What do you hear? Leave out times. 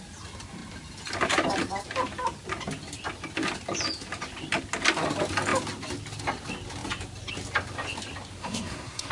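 Irregular light taps and scrabbling of a small songbird hopping and fluttering against the walls of a clear plastic container cage, restless because it is not yet used to the cage. Other birds call in the background.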